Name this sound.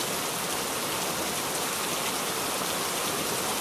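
rain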